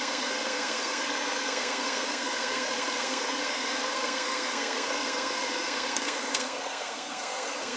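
Hot air rework station blowing a steady hiss as a chip is soldered onto a circuit board, with a couple of sharp clicks a little after five and a half seconds in.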